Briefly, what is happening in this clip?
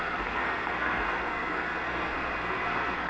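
Single-sideband receiver audio from an Elecraft K3 transceiver being tuned across the 2-metre band: steady band hiss with garbled, off-tune sideband voices.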